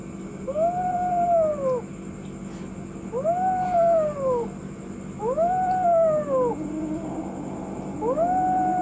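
A cat meowing four times, each a drawn-out call that rises and then falls in pitch, about two to three seconds apart.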